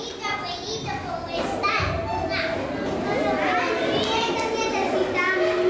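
Many children's voices chattering and calling out together, high-pitched and overlapping, with no single clear speaker.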